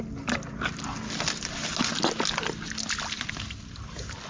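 Wet squelching and sloshing of rubber boots and hands working through soft mangrove mud and shallow water, with a quick run of sharp wet smacks and clicks about two seconds in.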